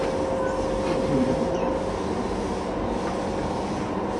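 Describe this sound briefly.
Keisei 3400-series electric train standing at a station platform, heard from inside the car: a steady hum of its onboard equipment.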